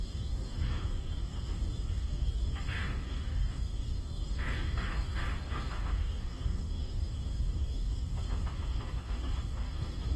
新竹市立自由車場, Hsinchu City - Facing the woods
early morning, Insects sound, Squirrel call, birds sound, Binaural recordings, Sony PCM D100+ Soundman OKM II